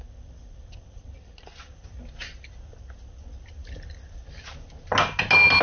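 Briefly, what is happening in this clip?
A few scattered kitchen handling sounds of a spatula against a tub and a glass.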